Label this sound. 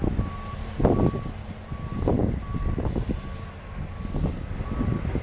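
backup alarm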